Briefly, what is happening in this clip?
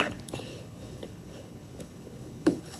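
Chewing crunchy cereal.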